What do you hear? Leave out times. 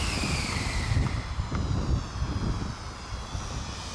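Toy quadcopter drone's small electric motors whining.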